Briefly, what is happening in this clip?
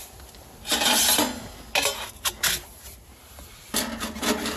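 Small sheet-metal wood stove and its stovepipe sections being handled and fitted together: irregular metal clanks, scrapes and rattles.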